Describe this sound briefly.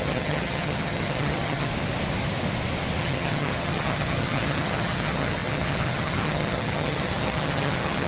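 Steady rushing of water over the cascades of Todoroki Falls, a dense hiss with no pitch.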